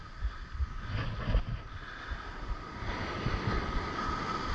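Wind buffeting the microphone over breaking surf. From about two and a half seconds in, a steady whine comes from the spinning reel as its handle is cranked to bring in a fish on the bent rod.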